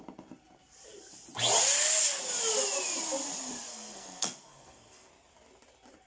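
Electric balloon inflator blowing air into a latex balloon for about three seconds: a loud rushing hiss with a whistling tone that slides down in pitch, cut off with a click. Before it come a few light handling sounds.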